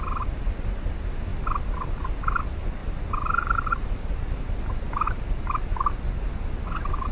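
Short, high trilling calls from a small animal, about a dozen at irregular intervals, with one longer trill of about half a second roughly three and a half seconds in, over a steady low rumble.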